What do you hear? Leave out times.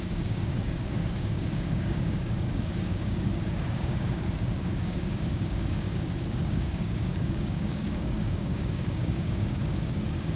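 Steady cabin noise inside a 2016 Audi Q5 3.0 TDI cruising at about 55 mph in heavy rain: a low drone of tyres on the wet road and the V6 diesel engine, with a hiss of rain and spray over it.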